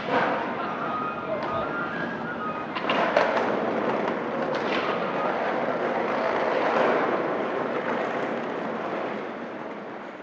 Part Third Floor, Belfast, UK - Arthur Square
Recording of an individual gospel preacher while skateboarders, pedestrians, and a flautist. The public setting resembles some of the pre-covid conditions of what I remember, an intertwined community of sounds.